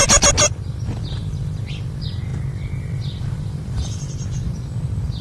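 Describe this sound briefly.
Great tit calls close to the nest-box microphone.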